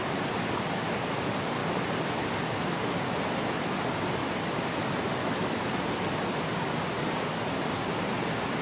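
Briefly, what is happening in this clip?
Forest stream rushing over rocks and small cascades: a steady, unbroken rush of flowing water.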